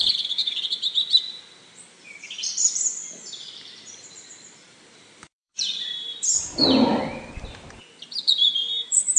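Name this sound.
tiger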